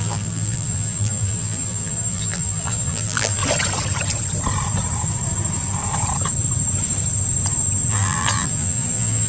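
Macaques giving a few brief calls, with one short sharp squeal about eight seconds in, over a steady low rumble and a thin high steady tone.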